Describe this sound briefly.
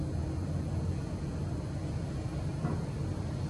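Steady low engine rumble with no change in level.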